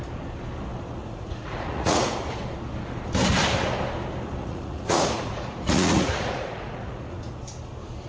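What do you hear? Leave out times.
Gunshots at a shooting range: about fifteen reports at irregular intervals, a few of them in quick pairs, each with a short trailing echo.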